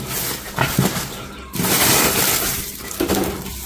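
Dry straw rustling and crackling as it is handled and pushed into an empty glass aquarium, with a few sharp clicks in the first second and a longer rustle in the middle.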